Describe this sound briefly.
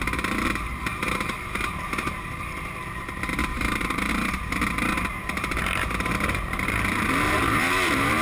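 Off-road dirt bike engine being ridden hard.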